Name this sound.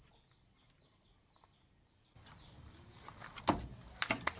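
rooster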